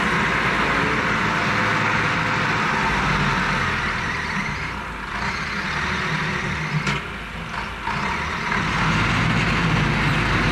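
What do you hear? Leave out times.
Farm tractor's diesel engine running steadily as it works a front loader.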